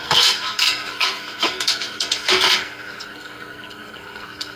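Parts of a NuWave Pro Plus countertop oven knocking and clattering together as they are handled and unpacked: a quick run of sharp knocks in the first three seconds, then only a faint steady hum.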